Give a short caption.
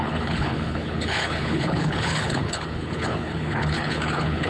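Heavy diesel construction machinery running steadily.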